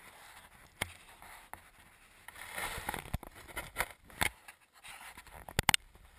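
Handling noise from the camera being picked up, moved and set down: rubbing and scraping with many sharp knocks and clicks against its case.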